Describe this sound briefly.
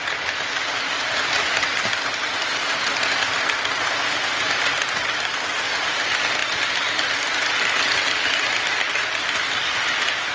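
Model train freight cars rolling past close by on the track, a steady rolling clatter with fine rapid ticks from the wheels over the rails.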